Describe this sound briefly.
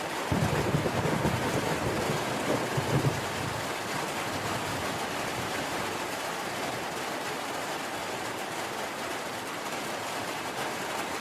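Heavy rain falling steadily.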